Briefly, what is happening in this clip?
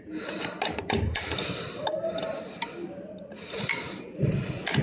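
Small metal parts and tools clicking and clinking irregularly as an inline diesel injection pump is reassembled by hand, with soft scraping and handling noise between the clicks.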